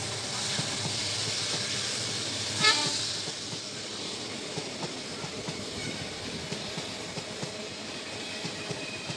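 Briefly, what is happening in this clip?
Passenger express coaches rolling past on the adjacent track.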